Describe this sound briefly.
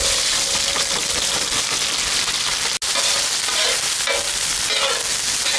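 Sliced onions tipped into hot oil in a wide iron pan.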